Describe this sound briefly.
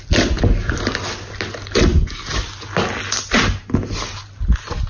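Hands squishing, pressing and stretching a large mass of glossy slime: wet popping and crackling of trapped air in irregular bursts.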